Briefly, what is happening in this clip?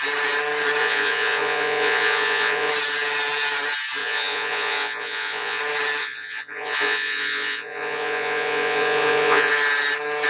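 Bench grinder running with a wire wheel, brushing rust off a steel adjustable wrench: a steady motor hum under the scratchy hiss of the wire bristles on the metal, dipping briefly a few times as the wrench is lifted and turned.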